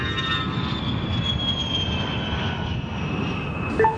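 Passenger jet airliner's engines running on the runway: a steady rushing noise with a high whine that slowly falls in pitch.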